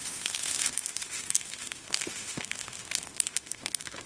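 Cocoa Krispies puffed-rice cereal crackling and popping in the bowl as milk soaks into it: many tiny, quick, irregular snaps.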